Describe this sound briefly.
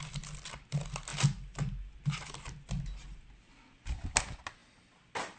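Wrapped hockey card packs crinkling and clacking against each other as they are pulled by the handful from a cardboard hobby box and stacked on a table.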